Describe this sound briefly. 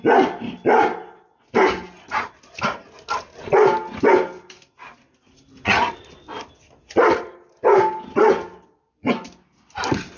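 Doberman barking.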